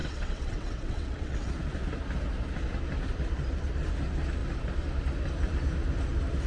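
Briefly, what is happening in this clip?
Railroad passenger coaches rolling past at trackside, a steady rumble of steel wheels on rail.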